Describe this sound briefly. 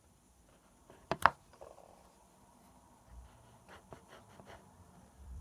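Fine-tipped pen drawing on paper: a handful of sharp taps as the pen tip comes down.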